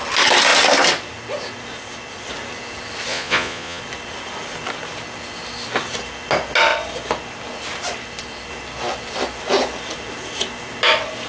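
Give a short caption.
Steel tyre irons clinking against a spoked motorcycle wheel rim and rubbing on the tyre as the bead is pried to break it loose.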